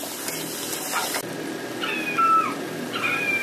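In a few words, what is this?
cat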